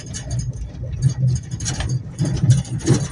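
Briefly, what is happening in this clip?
A car driving over a gravel road, heard from inside the cabin. A steady low engine and tyre rumble runs under frequent irregular clicks and rattles from stones and loose fittings.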